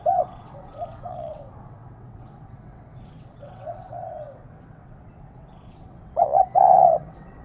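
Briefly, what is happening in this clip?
Female spotted dove cooing.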